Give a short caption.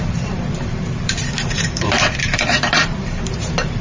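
Plastic faucet being taken apart by hand: a string of light clicks, knocks and scraping of its hard parts.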